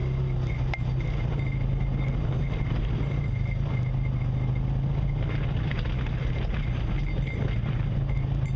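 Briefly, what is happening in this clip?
Off-road vehicle's engine running at low, fairly steady revs while crawling a rough trail, with scattered crackles from the tyres over rock and gravel.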